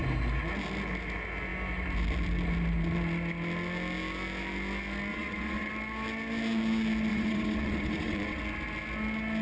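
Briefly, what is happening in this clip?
Vintage race car's engine heard from the cockpit, running hard on track.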